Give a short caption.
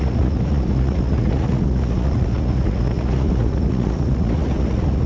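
Steady wind rushing over a camera mounted outside a vehicle driving at road speed, mixed with low road and engine rumble, with a faint high steady whine.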